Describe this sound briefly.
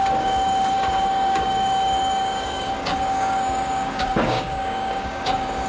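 Sawmill hydraulics whining steadily as the loading arms lift a large sycamore cant onto the mill, with a few knocks of log on steel.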